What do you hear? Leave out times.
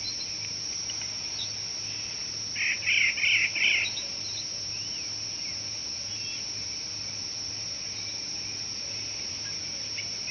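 Wild birds calling in four bursts of quick, chirping notes.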